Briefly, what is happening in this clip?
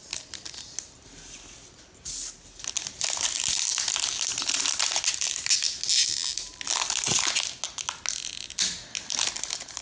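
Foil wrapper of a Pokémon trading card booster pack crinkling and tearing as it is pulled open by hand.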